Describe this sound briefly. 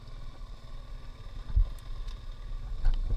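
Small engine of a two-wheel-drive motorcycle ATV running steadily while it works through a water-filled ditch.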